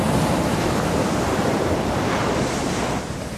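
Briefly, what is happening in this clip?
Ocean surf breaking on the shore: a steady wash of water with a surge each time a wave breaks, about four in all.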